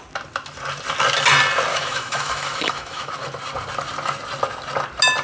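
Garlic cloves rattling in an orange plastic hand-held vegetable chopper as it is handled, with a sharp plastic click near the end.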